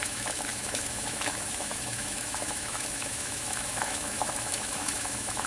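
Water boiling in a stainless steel saucepan: a faint, steady bubbling with many small scattered pops.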